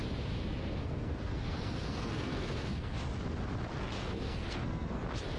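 Rushing wind buffeting a head-mounted camera's microphone during a descent under an open parachute: a loud steady rumble, with a few sharper gusts around the middle and near the end.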